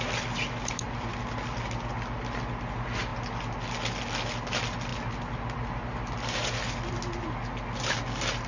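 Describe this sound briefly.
Plastic packaging being handled and unwrapped: a poly mailer bag and air-column cushioning wrap rustling and crinkling, with several sharp crackling clicks. A steady low hum runs underneath.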